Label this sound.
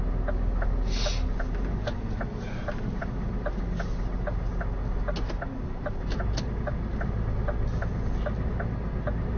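truck engine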